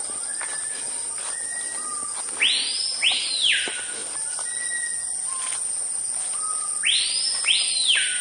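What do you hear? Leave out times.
Tropical forest ambience.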